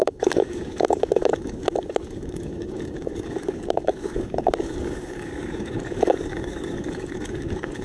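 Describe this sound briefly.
Mountain bike riding over a dirt trail, heard from a camera on the bike or rider: a steady low rumble of tyres and wind that swells and fades, broken by frequent sharp rattles and knocks, some in quick clusters, as the bike jolts over bumps.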